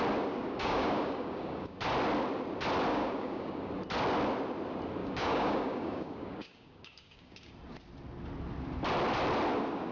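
A string of about seven pistol shots fired roughly a second apart, each followed by a long echo off the enclosed range, with a pause of about two seconds before the last shot.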